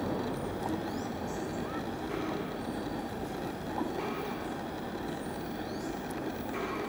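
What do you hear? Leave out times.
Outdoor background: a steady low hum and rumble.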